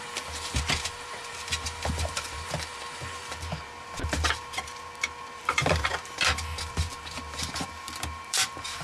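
Scattered light knocks and clicks of plywood and a steel framing square being handled on a wooden drawer box, over a faint steady background hum.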